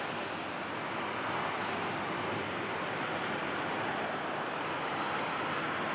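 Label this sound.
jet engine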